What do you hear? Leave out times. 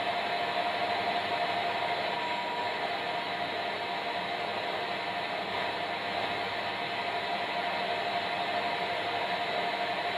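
Steady FM radio hiss from a Unitra T7010 tuner through a loudspeaker, with a faint steady whistle running through it. No station is tuned in while the FM band is being realigned.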